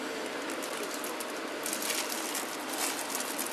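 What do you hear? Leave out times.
Steady road and engine noise heard inside a moving vehicle's cabin.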